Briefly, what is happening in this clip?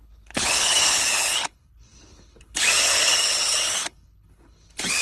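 Cordless drill spinning a foam polishing cone against an aluminum truck wheel.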